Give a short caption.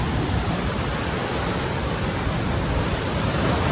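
Atlantic surf breaking and washing over rocks, a steady rush of water.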